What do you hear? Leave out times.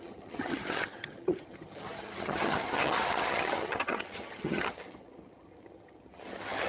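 Rustling of a grey canvas boat cover being handled, in loud bursts with a few light knocks.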